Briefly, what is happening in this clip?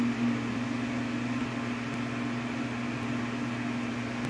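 A steady low drone over faint hiss.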